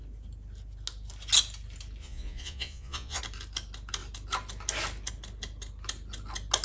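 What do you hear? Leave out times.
Screwdriver tip clicking and scraping against a seized connecting-rod bearing shell on a BMW N55 crankshaft as it is pried loose: irregular light metal taps and scrapes.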